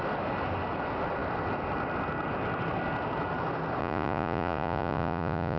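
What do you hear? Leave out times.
Union Pacific double-stack intermodal train's well cars rolling past at close range: steady wheel-on-rail rumble and clatter.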